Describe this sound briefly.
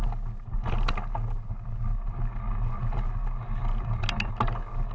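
Mountain bike riding fast down a dirt trail: a steady low rumble of tyres on dirt and air rushing past, broken by frequent sharp knocks and rattles of the bike's chain and frame over bumps.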